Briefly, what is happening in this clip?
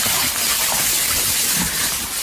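A dog fighting a wild boar.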